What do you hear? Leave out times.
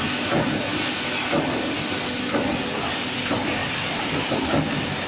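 Wheel rim flash butt welding line running: a loud, continuous hissing and crackling noise over a steady low machine hum.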